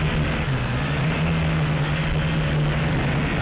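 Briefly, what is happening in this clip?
JXD JD509G quadcopter's motors and propellers buzzing steadily, heard loud and close through its own onboard camera, with the pitch dipping briefly a few times.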